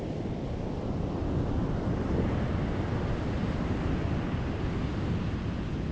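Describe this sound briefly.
Ocean surf breaking and washing up the beach, a steady rush of noise, with wind rumbling on the microphone.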